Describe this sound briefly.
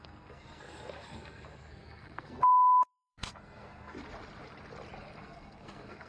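Sea water washing against breakwater rocks, with a steady low hum and a few light clicks.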